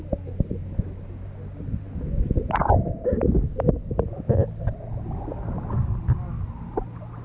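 Sea water sloshing and gurgling against an action camera's housing as it bobs at the surface, muffled when it dips under, with a flurry of louder splashes about two and a half to four and a half seconds in.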